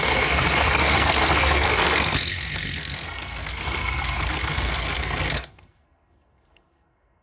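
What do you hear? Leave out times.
Power drill with a masonry bit boring into red brick. After a few faint clicks.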